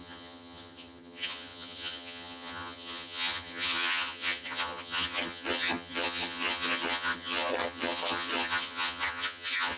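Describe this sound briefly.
Close-miked eating: rapid wet chewing clicks and smacks of a mouth working through barbecue meat in a soft bun.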